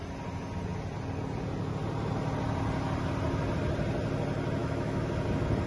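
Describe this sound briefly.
Volvo A35F articulated dump truck's D13 six-cylinder diesel engine idling steadily.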